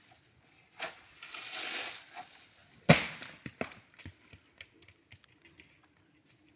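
A sharp crack, about a second of rustling through dry fronds, then one heavy thud about three seconds in, followed by a few light knocks: coconuts cut loose with a bamboo hook pole falling through the palm and landing on the ground.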